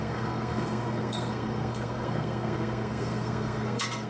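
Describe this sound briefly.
Steady low electrical hum from the plating-tank equipment.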